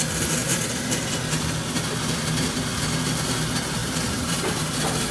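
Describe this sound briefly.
Self-serve bean-to-cup coffee machine running with a steady hum.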